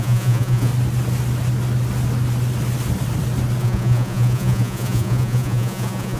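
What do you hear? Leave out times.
Motorboat engine running at a steady cruising drone, with water rushing past the hull and wind buffeting the microphone in gusts.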